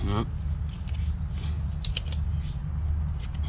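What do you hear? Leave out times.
Old hubcap gasket being peeled off a trailer wheel hub by hand, giving a few short scattered snaps and crackles, over a steady low rumble.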